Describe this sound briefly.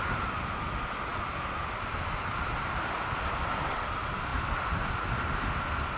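Triumph Bonneville T120 parallel-twin motorcycle riding steadily at road speed, its engine rumble mixed with wind rushing over the microphone and a steady high whistle.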